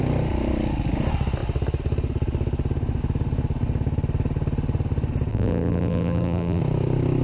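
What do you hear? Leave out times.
2013 Husqvarna TE310R's single-cylinder four-stroke engine running on a rough forest trail, its revs rising and falling as the throttle is worked over roots and rocks.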